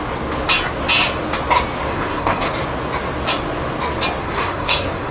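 A dozen or so light, irregular clicks and taps from painting tools being handled at the palette, over a faint steady hiss.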